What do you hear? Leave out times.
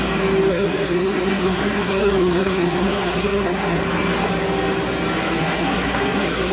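Upright carpet extractor running steadily as it is pushed across carpet, its motor giving a continuous drone with a few held tones.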